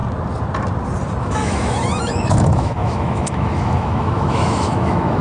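A metal storage-bay door on a motorhome's side swinging shut with one low thump about two seconds in, just after a brief rising squeak, over steady outdoor background noise.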